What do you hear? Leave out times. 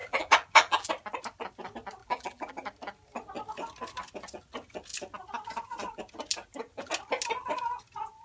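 Chickens clucking and calling.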